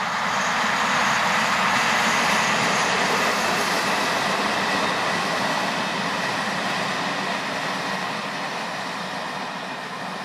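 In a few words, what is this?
train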